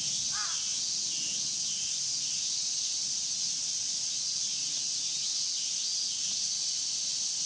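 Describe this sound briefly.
Cicadas singing in chorus, a steady high-pitched buzz, with a crow cawing now and then.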